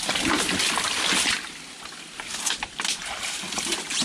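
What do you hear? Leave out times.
Irregular splashing and sloshing of water, with a few sharp knocks.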